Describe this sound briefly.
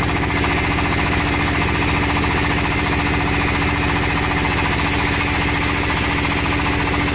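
Stationary diesel engine running steadily, driving a band sawmill whose blade is cutting through a log during a test run.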